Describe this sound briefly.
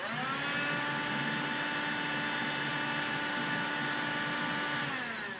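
Electrolux Rapido ZB6108 cordless hand vacuum running on its high setting.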